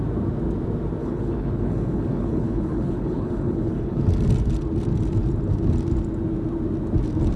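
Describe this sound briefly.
Car driving, heard from inside the cabin: steady engine and tyre rumble on the road.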